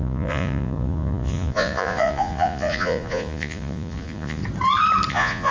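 Puppy eating from a stainless steel bowl, with quick clicks against the metal. Short pitched vocal sounds come over it and grow louder near the end, after a low steady hum in the first second or two.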